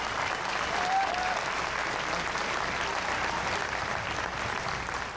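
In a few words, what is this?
crowd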